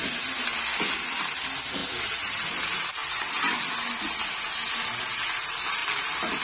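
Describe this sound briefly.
Marinated mutton pieces sizzling steadily in hot mustard oil in a kadai. A spatula scrapes and turns the meat now and then.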